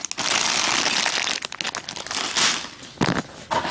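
Clear plastic bag of Lego pieces crinkling as it is handled, in uneven bursts, with a short lull near the end.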